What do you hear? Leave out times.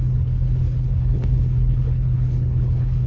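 Car driving slowly on a snow-covered road, heard from inside the cabin.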